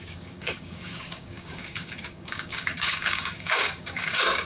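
Foil trading-card pack wrapper being torn open and crinkled by hand: a run of crackling rips, the two loudest coming about three and a half seconds in.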